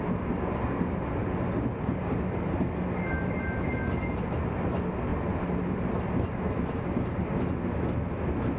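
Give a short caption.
Running noise inside a Meitetsu 2200 series motor car at speed: a steady rumble of wheels on rail with a constant low traction-motor hum.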